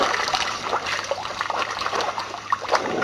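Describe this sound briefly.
Elephants drinking at a waterhole: water trickling and splashing as trunks dip in and lift out.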